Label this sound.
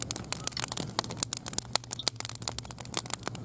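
crackling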